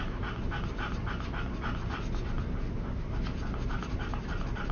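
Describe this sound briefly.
A dog panting steadily in quick, even breaths.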